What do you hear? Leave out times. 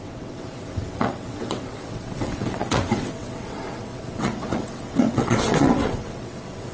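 Two cats scuffling at a cardboard box: irregular soft thumps and scrapes of paws batting against the cardboard.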